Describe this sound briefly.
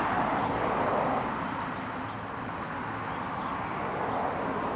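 An Auckland AM-class electric multiple unit passes close, wheel and rail noise swelling with a whine of a few steady tones over it.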